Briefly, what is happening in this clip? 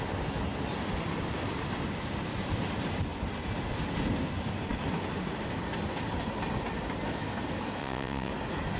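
Freight train cars rolling steadily past, a continuous rumble of steel wheels on rail with repeated wheel clicks.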